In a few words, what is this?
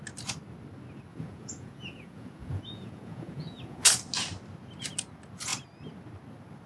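air rifle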